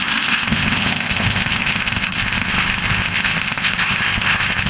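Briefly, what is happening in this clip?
Suzuki GS1200SS air-cooled inline-four engine under way on track, heard from on the bike.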